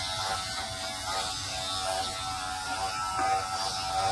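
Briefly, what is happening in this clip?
Electric hair shaver switched on and running steadily as it shaves a man's head bald, with a constant buzz.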